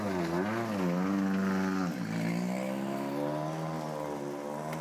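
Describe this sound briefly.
Citroën World Rally Car's turbocharged four-cylinder engine being revved in repeated throttle blips, the pitch swinging up and down over and over.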